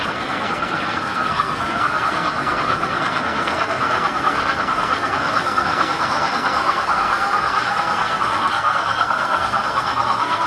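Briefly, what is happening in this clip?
Tinplate Standard Gauge toy trains running on three-rail metal track: a steady mechanical whir and clatter of electric motors and wheels on the rails.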